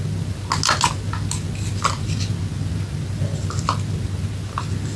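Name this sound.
plastic spool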